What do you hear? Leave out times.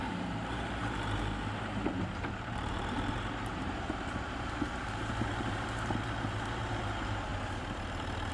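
Kubota tractor's diesel engine running steadily under load as its front dozer blade pushes soil.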